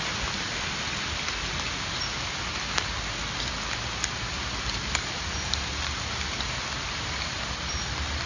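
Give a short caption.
Steady rain falling on standing water and leaves: a dense, even hiss dotted with scattered sharp drop ticks.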